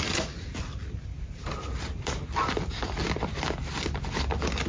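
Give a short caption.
A cloth rubbing along the painted sheet-metal side of a model locomotive tender, wiping off a spoiled red lining stripe. Faint, scattered rubbing strokes with a few sharper clicks.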